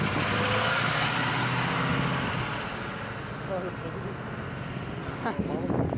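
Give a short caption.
A pickup truck driving past close by.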